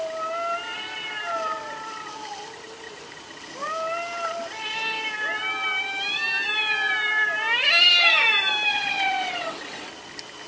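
Two domestic cats yowling at each other in a face-off: long, wavering, drawn-out howls that overlap, with a short lull about two and a half seconds in. They build to the loudest, rising wail about seven and a half seconds in, then die away near the end. This is the aggressive yowling of cats squaring up to fight.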